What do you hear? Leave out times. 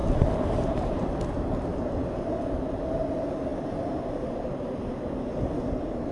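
Road rumble and wind noise inside a moving car.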